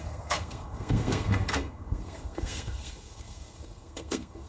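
Light knocks and clicks of handling at a 1968 Datsun 1000's open driver's door and cabin, several short ones spread through, the sharpest about four seconds in.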